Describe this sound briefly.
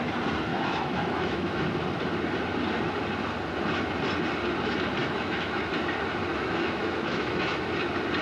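Freight train of boxcars rolling past, wheels clicking over rail joints under a steady rumble.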